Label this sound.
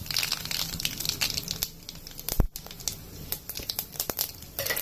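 frying oil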